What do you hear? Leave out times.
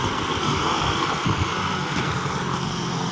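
Kubota MU4501 tractor's four-cylinder diesel engine running under load as the tractor works a flooded paddy field on cage wheels.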